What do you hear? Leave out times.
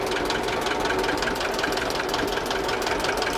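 Old two-cylinder marine diesel with a heavy flywheel starting.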